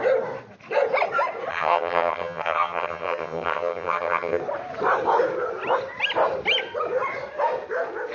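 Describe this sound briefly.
Several dogs barking and yipping at once in a near-continuous chorus of short calls.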